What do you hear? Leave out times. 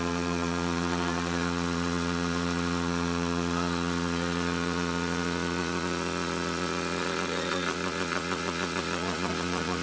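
Small engine of a youth mini quad (ATV) held at full throttle at a steady high pitch while its rear wheels spin in the dirt.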